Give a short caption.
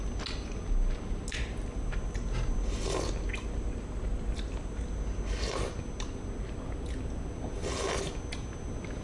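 A person chewing and biting food close to the microphone, with scattered small mouth clicks and a few brief crunches.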